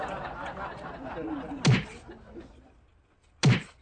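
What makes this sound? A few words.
chewing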